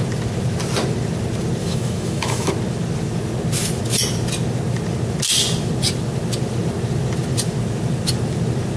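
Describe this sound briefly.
Thin square neodymium block magnets clicking sharply as they snap together and are slid apart: a string of irregular metallic clicks.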